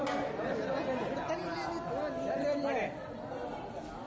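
Several men talking over one another, an indistinct chatter of voices in a large hall.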